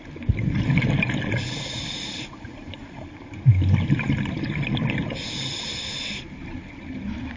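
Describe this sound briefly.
Scuba diver breathing through a regulator underwater.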